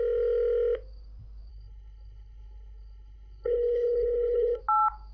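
Telephone ringback tone: a steady low tone rings twice, about a second each with a pause of nearly three seconds between, followed by a short higher beep just before the call's first words.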